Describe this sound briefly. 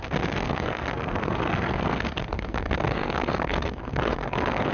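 Wind rushing over the microphone of a camera riding on a moving vehicle, with the engine and road rumble of the vehicle underneath: a loud, steady rush.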